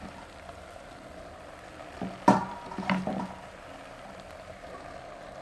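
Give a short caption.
Cabbage and tomato sauce sizzling faintly in a metal pot over a fire.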